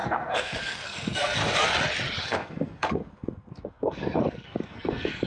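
Arrma Kraton 6S RC truck driving over rough ground: a rush of motor and tyre noise, two sharp knocks about two and two and a half seconds in, then short choppy bursts of throttle.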